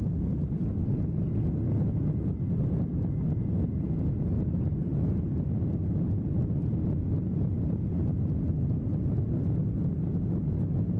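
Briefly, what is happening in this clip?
Boeing 737-800's CFM56-7B turbofan engines running at takeoff thrust, heard from inside the cabin over the wing during the takeoff roll and lift-off. The cabin roar is loud and steady and deep.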